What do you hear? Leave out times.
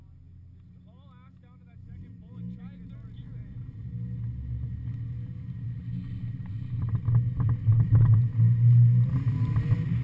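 Mazda Miata's stock 1.6-litre four-cylinder engine idling.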